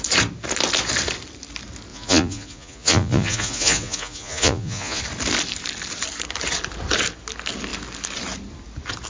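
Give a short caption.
A large glossy mixed slime being stretched, folded and pressed by hand: sticky crackling and clusters of sharp popping clicks as trapped air bursts.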